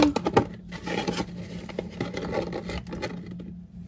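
Paper banknotes and an envelope rustling and scraping as a stack of bills is slid into a cash envelope in a budget binder, with scattered light clicks and two sharp clicks near the end.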